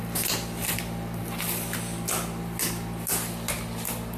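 Compound Kings fluffy slime being squished and pressed by hand, giving off irregular sharp pops and clicks as air pockets burst, over a steady low hum.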